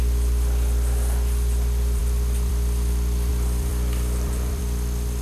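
Steady electrical mains hum with a stack of overtones, with no other clear sound above it.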